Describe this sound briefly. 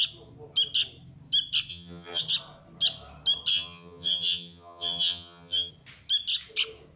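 Fledgling sooty-headed bulbul giving its begging call to its parent: short, high calls repeated steadily over and over.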